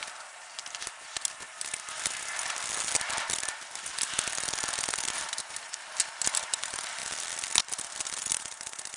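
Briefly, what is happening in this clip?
Small metallic clicks, scrapes and rattles of hand tools working the seized exhaust control valve pulley and its bushes.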